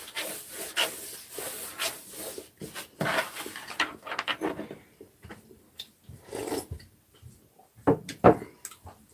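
Table and eating noises: a cloth or tissue rubbing across a wooden table amid small clicks of chopsticks and dishes, then quieter, with a couple of sharper knocks about eight seconds in as a soup bowl is set back down on the table.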